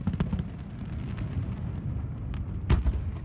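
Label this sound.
fireworks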